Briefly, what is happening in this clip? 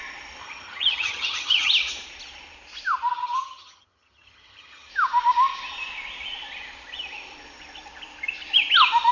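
Chestnut-headed partridge calling: a whistle sliding down.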